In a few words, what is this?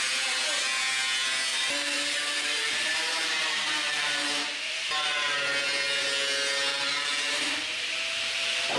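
angle grinder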